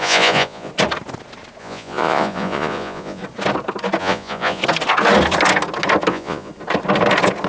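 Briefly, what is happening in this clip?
Irregular clicks, snaps and rustling as a washing machine's wiring loom is unclipped from its plastic cable clips and dragged out of the metal cabinet.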